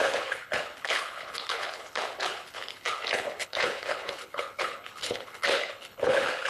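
Steamed sea crabs' hard shells crunching and clicking as gloved hands press them down into a plastic tub. Sharp irregular cracks come one after another, a few standing out louder.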